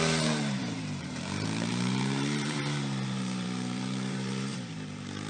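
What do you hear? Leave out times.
Polaris RZR 800 side-by-side's twin-cylinder engine revving up and falling back again and again as it works up a rocky trail.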